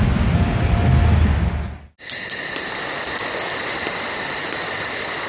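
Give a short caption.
A low steady rumble with faint chirps.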